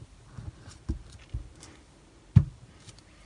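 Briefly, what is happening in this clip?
A clear acrylic stamping block knocking down onto an ink pad and onto cardstock as a fruit stamp is inked and stamped again and again: about six separate short thumps.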